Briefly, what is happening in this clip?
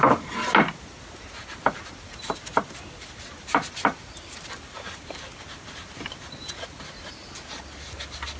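Cloth rag rubbing wood stain into a slatted wooden produce box, a faint scrubbing broken by a few sharp wooden knocks.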